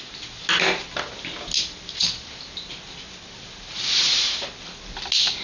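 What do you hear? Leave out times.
Tobacco pipe being lit and puffed.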